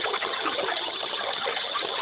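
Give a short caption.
River water trickling and running as a steady, even hiss, with a thin, high steady tone that stops and starts several times over it.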